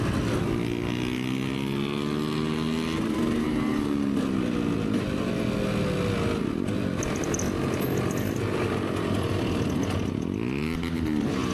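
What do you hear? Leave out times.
Several dirt bike and supermoto engines running at once, revving up and easing off again and again, their pitches overlapping.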